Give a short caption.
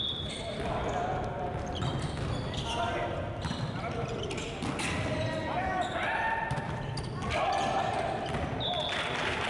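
Several players calling out and chatting across a reverberant gym hall, with a volleyball being struck and bouncing on the hardwood floor now and then.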